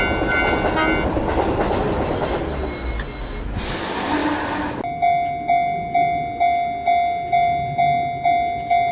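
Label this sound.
railroad crossing bell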